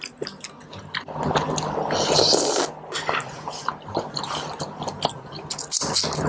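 Close-miked wet eating sounds: saucy instant noodles of seblak being slurped and chewed, with many small moist smacks and clicks and a longer slurp around the middle.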